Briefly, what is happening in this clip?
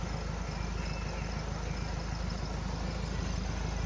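A fire truck's engine idling steadily, a low even rumble.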